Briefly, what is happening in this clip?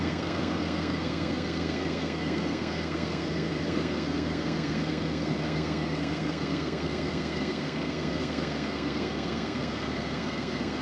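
A PAZ-32053 bus's engine and cabin drone, heard from inside the cab: a steady running note with a faint high whine.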